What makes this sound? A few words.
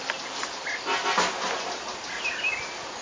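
bulbul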